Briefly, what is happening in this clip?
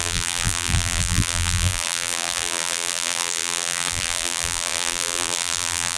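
Steady rain falling: an even hiss with scattered ticks of drops.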